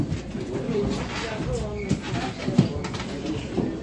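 Indistinct background voices of other people in a shop, with low sliding pitched sounds and a few light clicks.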